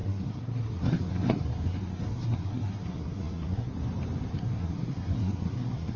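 Car driving along a rough narrow road: a steady low rumble of engine and tyres, with a couple of knocks about a second in.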